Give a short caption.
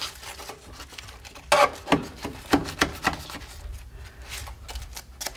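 Large knife sawing down through a baked Navajo corn cake (alkaan) topped with dry baked corn husks in a metal pan.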